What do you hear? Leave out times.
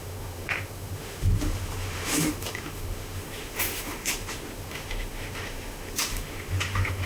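Close-up eating sounds: lo mein noodles being chewed and drawn into the mouth, soft wet mouth clicks scattered throughout.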